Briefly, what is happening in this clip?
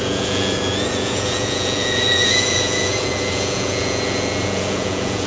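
Motorboat engine running steadily at speed: a low, even hum under a constant rush of water and air noise.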